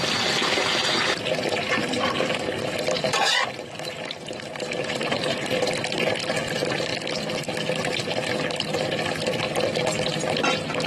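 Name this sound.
cooking utensils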